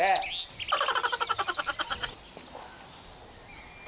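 An animal's rapid pulsed call, about a second and a half long, dying away, just after a brief voice-like sound at the start.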